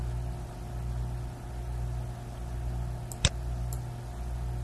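A single sharp computer mouse click about three and a half seconds in, as the pointer clicks into a text field, over a steady low electrical hum.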